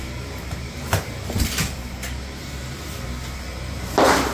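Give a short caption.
Cardboard box and its packing being handled as it is opened: scattered knocks and clicks.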